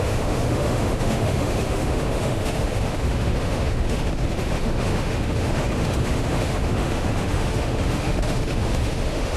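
Express passenger train running at speed across a steel girder bridge over a river: a loud, steady rumble and clatter of wheels on the bridge.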